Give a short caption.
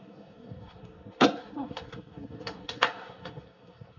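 A small plastic water bottle being flipped and knocking down onto a wooden table.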